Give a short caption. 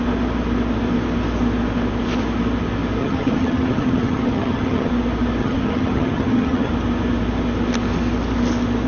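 Steady machine hum with one strong low tone that holds throughout, and a few faint clicks.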